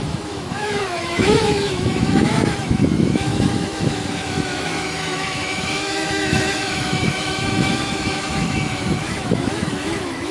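Small 160-size quadcopter's brushless motors and 4045 propellers whining as it flies low, the pitch rising and falling with each throttle change.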